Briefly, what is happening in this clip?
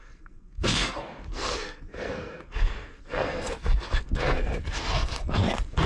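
An orienteer running, breathing hard close to a head-mounted microphone: irregular loud breaths with short footfall thumps between them.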